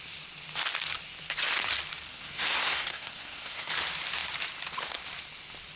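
Dry crunching and rustling in several short bursts about a second apart, then weaker ones: something dry being crushed or worked in the hands.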